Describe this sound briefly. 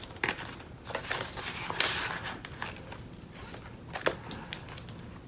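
Crinkling of clear plastic zippered binder pouches and rustling of paper bills as cash is tucked back in and the pouch page is turned, with a few short clicks.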